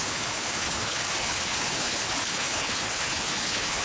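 Heavy rain falling steadily on the ground and roofs in a downpour.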